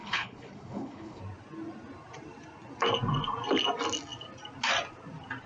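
Cat playing with toys on a tabletop: scattered light clicks and rustles as it paws and bites a burlap catnip bag among plastic and fabric toys, busiest about two and a half to three and a half seconds in, with one sharp click about four and a half seconds in.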